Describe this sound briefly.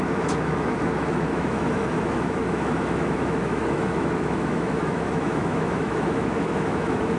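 Steady engine and airflow noise of a jet airliner in cruise, heard inside the passenger cabin.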